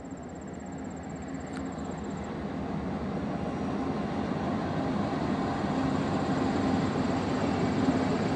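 Norfolk Southern diesel locomotives hauling a coal train, approaching and passing. Their engine drone and the rolling noise grow steadily louder as they near.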